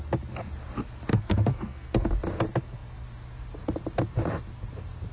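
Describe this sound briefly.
Irregular clicks and light knocks, a dozen or so scattered unevenly, over a low steady hum.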